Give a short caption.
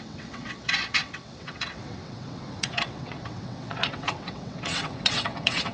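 Ratchet wrench clicking as it runs down 9/16-inch nuts on the step bolts. A few short runs of clicks come first.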